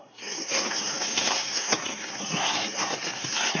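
Steady rustling and scraping of soldiers in camouflage kit crawling over leafy ground.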